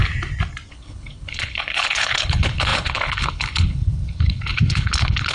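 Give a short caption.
Plastic shrink-wrap crinkling and crackling as the wrapped board-game pieces are handled, in irregular bursts.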